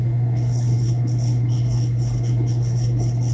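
Marker pen writing on a whiteboard: a run of short strokes, heard over a steady low hum.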